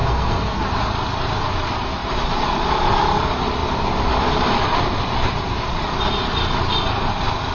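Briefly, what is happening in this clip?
Honda Beat scooter's small single-cylinder engine running while riding through city traffic, under a steady rush of wind and road noise.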